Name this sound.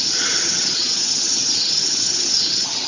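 insects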